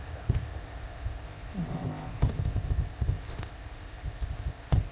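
A few sharp computer-keyboard key clicks, spaced irregularly, over a steady low electrical hum.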